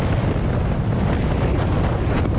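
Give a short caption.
Wind buffeting the microphone over the running single-cylinder engine of a Yamaha XT250 Serow cruising in traffic, with steady road noise.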